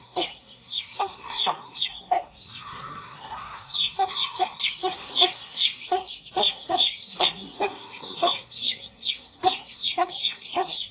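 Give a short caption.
Chickens clucking in a rapid, unbroken run of short calls, the 'gog gog gog' that chickens make as they settle down to sleep.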